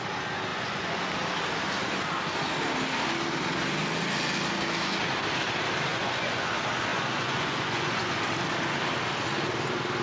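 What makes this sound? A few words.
traffic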